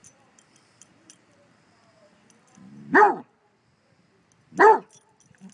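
Basset hound barking twice, about a second and a half apart.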